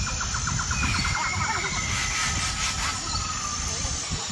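Wind rumbling on the microphone in open country, with birds calling: a fast trill during the first couple of seconds and a few thin whistles.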